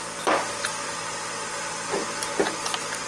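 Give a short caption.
Clicks and knocks of a truck starter solenoid's housing and end cap being handled and worked apart by hand.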